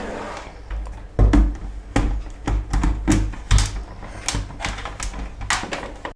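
Irregular clicks and knocks from a countertop blender with a glass jar of frozen banana chunks as it is handled, a few of them heavy thuds. The sound cuts off suddenly near the end.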